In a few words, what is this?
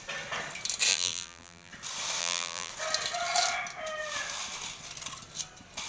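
rooster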